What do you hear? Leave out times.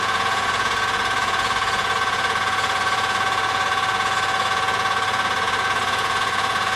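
Film projector running with a steady mechanical whir and hum.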